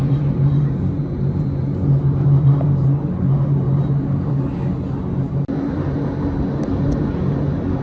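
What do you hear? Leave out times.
Gornergrat Railway electric rack train running, heard inside the carriage: a steady low hum from the drive over a continuous rumble of the running gear.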